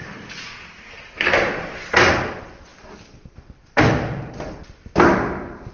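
Four heavy thuds of wicker proofing baskets being knocked down onto a wooden bread peel as dough loaves are turned out, each dying away over about half a second.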